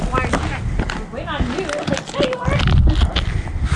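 Short scuffs, taps and scrapes of hands and hiking shoes on granite as two people climb over the boulders, with faint voices in the background.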